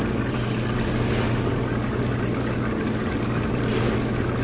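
Air bubbling steadily through aerated culture bottles, over a steady low hum.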